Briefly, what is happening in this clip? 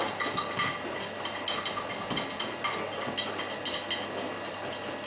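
Irregular clicking and tapping as a cat paws and scrabbles inside the open drum of a front-loading washing machine.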